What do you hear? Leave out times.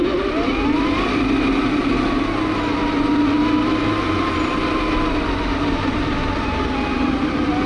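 RC4WD Desert Runner 1/10 scale RC truck's motor and drivetrain running hard, the pitch rising and falling again and again with the throttle.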